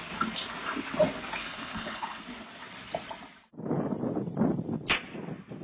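Water splashing with scattered drips and small slaps. About three and a half seconds in it changes abruptly to a duller, rougher noise with one sharp knock about a second later.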